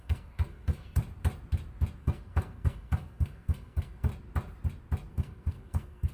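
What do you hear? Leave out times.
Stone mortar and pestle pounding.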